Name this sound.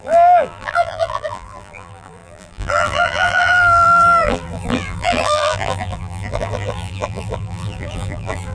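chicken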